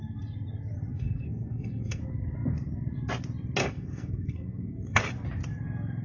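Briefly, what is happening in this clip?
Metal spoon clinking against a frying pan while stirring cooked fern greens: a few sharp clinks.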